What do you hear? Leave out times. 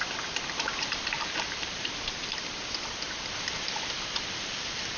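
A badger eating, with irregular sharp crunching clicks as it chews food from a small tub, some coming in quick clusters, over a steady hiss.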